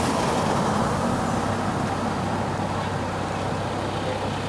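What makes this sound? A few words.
traffic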